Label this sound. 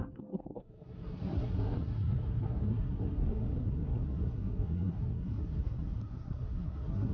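wind noise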